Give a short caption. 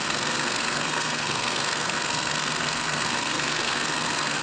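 Steady, unchanging hiss with a faint hum: the background noise of an old film soundtrack.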